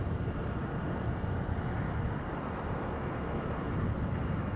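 Small motorcycle riding along steadily at road speed, with its engine running beneath wind rushing over the microphone.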